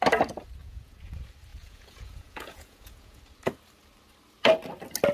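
Wooden knocks and thuds as logs and planks are struck and handled for firewood: one loud knock with a short ring near the start, a few scattered knocks, then several in quick succession near the end, over a low rumble in the first half.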